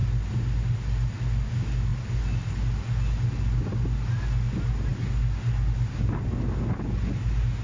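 Passenger ferry under way, heard from the stern: a steady low engine drone under the rush of the churning wake, with wind buffeting the microphone.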